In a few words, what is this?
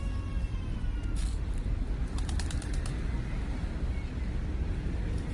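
pigeon wings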